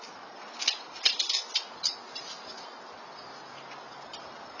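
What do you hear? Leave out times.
Squirrel cracking and chewing peanut shells.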